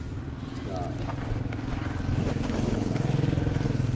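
A vehicle engine humming steadily, growing louder toward the last second and then easing off, as if passing by.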